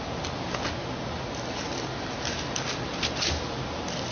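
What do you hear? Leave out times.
Thin Bible pages being turned and handled at a lectern, close to its microphone: irregular short, crisp paper rustles.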